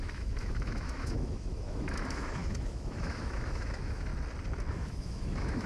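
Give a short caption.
Wind rushing over a GoPro microphone on a mountain bike speeding down a dirt jump trail, with the tyres rolling over packed dirt and gravel in a loud, steady rumble that thins out briefly several times.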